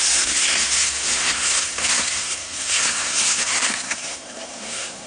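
Footsteps crunching and rustling through dry fallen leaves, an uneven run of steps that grows fainter over the last couple of seconds.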